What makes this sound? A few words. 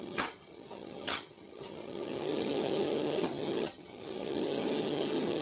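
hammer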